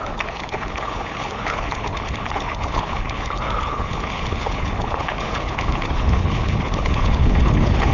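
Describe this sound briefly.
Mountain bike riding over a dirt and gravel trail: tyres crunching and the bike rattling, under wind buffeting the helmet-mounted microphone.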